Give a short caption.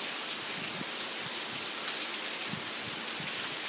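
Heavy rain pouring down, a dense and even hiss.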